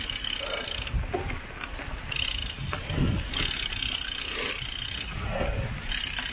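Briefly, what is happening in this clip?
A mountain bike rolling along a path, its rear hub freewheel ticking as it coasts, with tyre and rolling noise and a few low rumbles.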